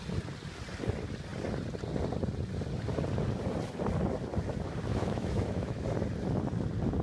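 Vehicle driving through slush and overflow water on lake ice: a continuous rushing, splashing noise of tyres in wet snow, with wind buffeting the microphone.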